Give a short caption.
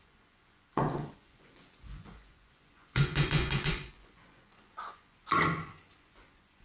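Wooden spoon knocking and scraping against a glass mixing bowl while stiff butter is worked into a dry cocoa batter.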